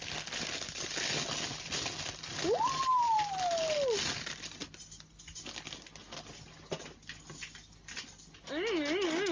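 Clear plastic bag crinkling as a small squeeze toy is unwrapped. About two and a half seconds in comes one high tone that rises and then slowly falls, and a wavering, voice-like sound comes near the end.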